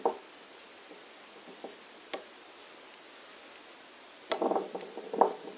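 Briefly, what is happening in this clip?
Copper rings and a small magnet handled on a wooden tabletop: a few scattered light knocks.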